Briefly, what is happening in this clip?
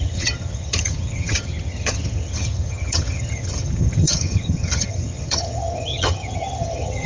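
Metal spade pushed and levered into wet clay mud, with scattered sharp clicks over a steady low rumble.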